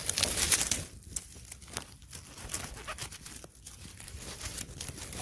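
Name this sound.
footsteps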